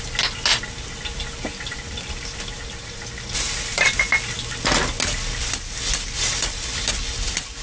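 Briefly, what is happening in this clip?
Broccoli frying with a steady sizzle in a steel wok, with runs of sharp scraping and tapping strokes as it is stir-fried.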